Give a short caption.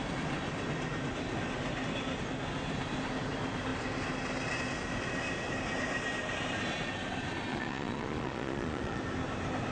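A long freight train of loaded coal hopper cars rolls past, with steady wheel-on-rail noise and faint ringing.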